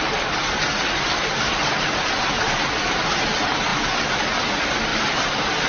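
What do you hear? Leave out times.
Steady rain, an even hiss of falling rain with no pauses or changes.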